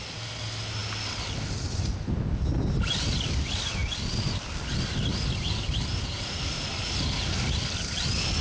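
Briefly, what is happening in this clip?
Electric motor of a radio-controlled drift car whining as the throttle is worked, the pitch rising and falling over and over.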